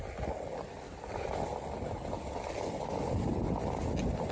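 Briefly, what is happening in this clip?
Wind buffeting the microphone as it moves along a street.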